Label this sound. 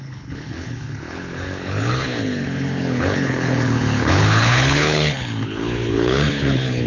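vehicle engine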